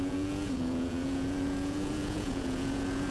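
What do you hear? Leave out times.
2009 Yamaha R1's crossplane inline-four accelerating hard through the gears.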